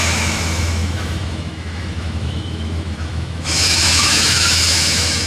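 A man's deep, audible breaths during a lying yoga breathing exercise: two long drawn-in breaths, the second one about three and a half seconds in and louder, each taken as the arms are raised overhead. A steady low hum runs underneath.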